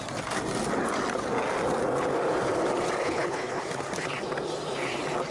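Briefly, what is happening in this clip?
Skateboard wheels rolling on concrete.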